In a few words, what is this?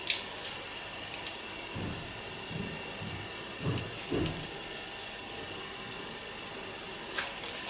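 scissors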